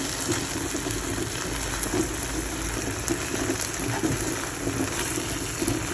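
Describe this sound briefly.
Mince and four-bean mix cooking in a frying pan, sizzling and bubbling steadily, with a spoon stirring through it and a few light clicks of the spoon against the pan.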